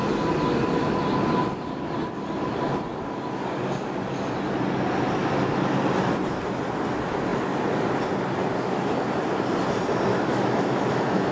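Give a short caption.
R142A subway train pulling out of an underground station, its cars rumbling and rattling along the rails with some clickety-clack.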